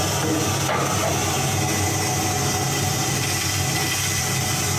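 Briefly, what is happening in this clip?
Hand-held propane torch flame hissing steadily into a smoker's firebox to light split wood logs.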